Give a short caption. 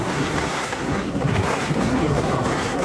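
Wind rushing over the microphone of a camera carried by a downhill skier, mixed with the hiss and scrape of skis on packed, tracked snow.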